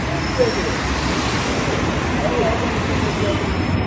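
Busy city street ambience: a steady wash of traffic noise with faint voices of passers-by mixed in.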